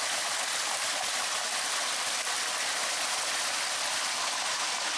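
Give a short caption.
A small stream of water pouring steadily out from under an earth bank and splashing down a short drop.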